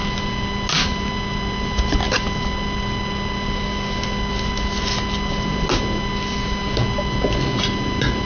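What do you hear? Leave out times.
Scattered clicks and taps of trading cards and hard plastic card holders being handled, about five in all.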